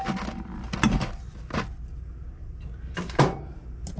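Items being moved about on a cupboard shelf: bottles, cans and cartons knocking and clunking, about five separate knocks, the loudest about three seconds in.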